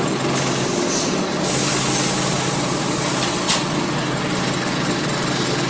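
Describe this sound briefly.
Scania OmniDekka double-decker bus engine running at a steady drone, heard from inside the lower deck.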